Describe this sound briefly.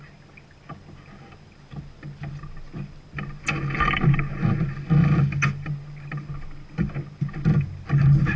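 A sailing yacht under way: water rushing and slapping along the hull, swelling louder in stretches, with a few sharp knocks and clicks from deck gear.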